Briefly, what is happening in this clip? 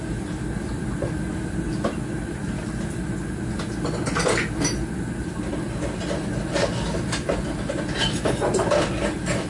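Dishes and cutlery being washed by hand in a kitchen sink: scattered clinks and clatters.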